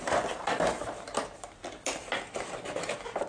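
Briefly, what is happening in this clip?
Cardboard Funko Pop box being opened by hand and its clear plastic insert slid out: scattered crinkles, taps and scrapes of card and plastic.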